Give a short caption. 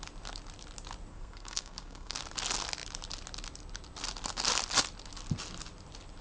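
Clear plastic packaging bags around squishy toys crinkling in irregular bursts as the bagged toys are handled and shifted on the pile.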